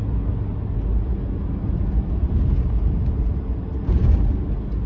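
Honda Civic Type R FN2's naturally aspirated four-cylinder engine running steadily at about 3,200 rpm in fourth gear, below the VTEC changeover, with road and tyre noise heard from inside the cabin. A brief louder rush comes about four seconds in.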